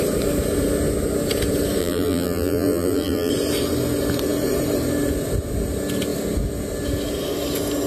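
Radio-controlled hydraulic excavator running, its electric pump and motors giving a steady low drone with a constant hum while the arm and bucket dig.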